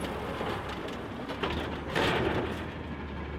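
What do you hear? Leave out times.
Natural-gas automated side-loader garbage truck idling with a steady low hum while its lifting arm dumps wheeled trash carts, with several loud knocks and clatters.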